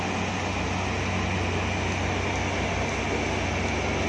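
Diesel engine of a Hino box truck running steadily with a low hum as the truck comes round a hairpin bend, growing a little louder near the end as it approaches.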